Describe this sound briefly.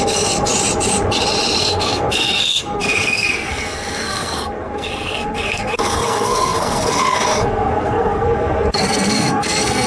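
Hand-held chisel cutting a large spinning wood blank on a homemade lathe: a continuous rasping scrape of steel on wood, over the steady hum of the lathe's electric motor.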